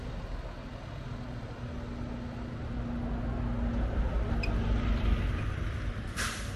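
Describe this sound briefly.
Road traffic passing on a city street.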